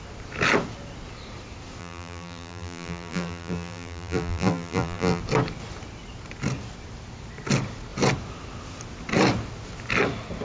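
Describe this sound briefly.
Knife cutting along the hard, scaly skin of an alligator gar to separate it from the meat: short, sharp scraping strokes at an uneven pace, about sixteen in all.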